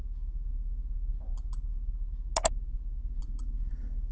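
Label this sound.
computer mouse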